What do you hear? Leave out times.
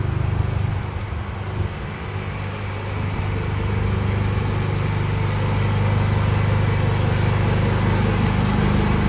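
An engine running steadily with a low rumble whose pitch and loudness shift slightly over time, with a few light clicks and knocks over it.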